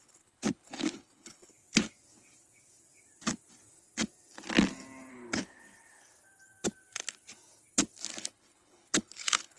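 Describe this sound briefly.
Dull knocks and crunches of a wooden pole jabbed again and again into the soft, rotten core of a dead buri palm trunk section, digging out the pulp to hollow it.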